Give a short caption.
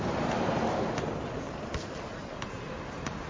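City street traffic, with a car passing close.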